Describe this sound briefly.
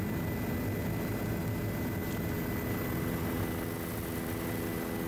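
Helicopter engine and rotor drone heard from inside the cabin: a steady, loud hum with several steady tones.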